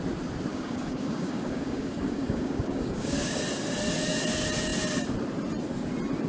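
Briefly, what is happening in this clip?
Miniature steam railway heard from aboard its passenger carriages: a steady rumble and clatter of small wheels on the track.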